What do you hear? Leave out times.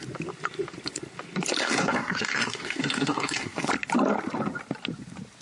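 Water sloshing and gurgling around a speargun-mounted camera as the diver swims just under the surface, in irregular surges.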